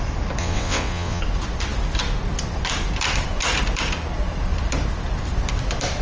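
Irregular light clicks and taps of hands handling parts on the terminals of a 2005 Toyota Prius high-voltage battery pack, over a low steady hum.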